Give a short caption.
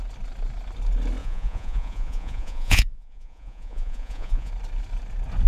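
Enduro dirt bike engine running under way over rough trail, mixed with heavy wind rumble on the microphone.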